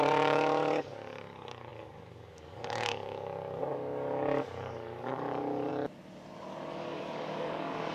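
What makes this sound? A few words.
rally car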